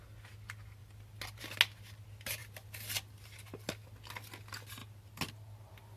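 Small cardboard box being torn open by hand: faint, scattered tearing and rustling with a few short sharp clicks, over a low steady hum.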